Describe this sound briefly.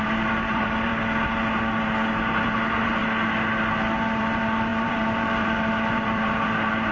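Mini jet boat running under way, its engine holding a steady, nearly unchanging pitch over the rush of water and spray.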